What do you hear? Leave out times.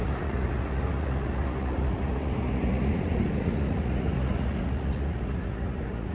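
Steady low rumble of vehicle noise, without distinct knocks or horn tones.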